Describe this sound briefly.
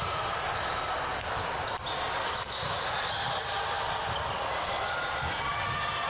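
Echoing gym sound of an indoor ball game: a ball thudding irregularly over a hubbub of voices.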